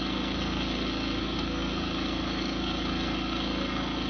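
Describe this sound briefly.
Portable generator engine running steadily, a constant drone.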